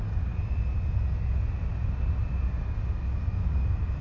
Plänterwald, Berlin, Deutschland - rusty ferris wheel, industrial soundscape, a ship
the rusty ferris wheel starts moving and sqeaking in the wind, sounds from the loading of ships at the nearby power station
(SD702, DPA4060)